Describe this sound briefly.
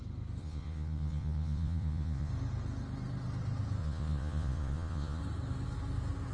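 BNSF diesel freight train approaching and passing.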